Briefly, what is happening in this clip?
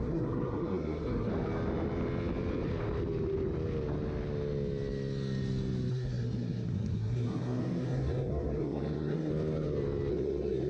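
Pit bike engine at full racing effort, heard from the handlebars: it revs up hard through the gears on the straights and falls away into each corner, several times over, with wind rushing past.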